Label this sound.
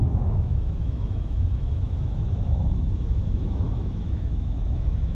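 wind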